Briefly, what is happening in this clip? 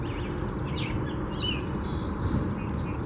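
Several songbirds chirping and trilling in short high phrases over a steady low background hum.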